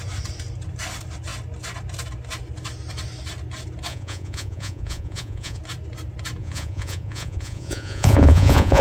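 Ratchet clicking steadily, about three clicks a second, as the 22 mm drain plug on a 5R55S automatic transmission is backed out. About seven and a half seconds in, a much louder, rough noise sets in.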